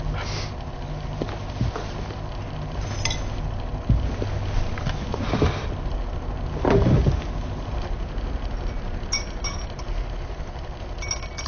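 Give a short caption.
Dishes, glass and cutlery being set down on a dinner table: scattered light clinks and knocks.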